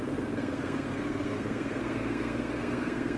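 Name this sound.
motorcycle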